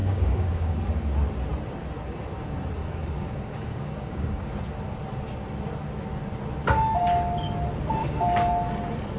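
MTR M-train rolling to a stop with a low rumble; about six and a half seconds in, the doors open with a clunk and a two-tone door chime that plays twice.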